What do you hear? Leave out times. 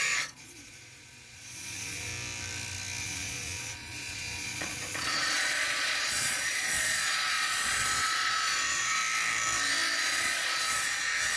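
Bauer 6-inch bench grinder grinding a steel kukri blade: a loud, harsh grinding of steel against the spinning wheel.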